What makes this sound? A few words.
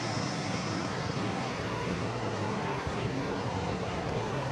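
traffic noise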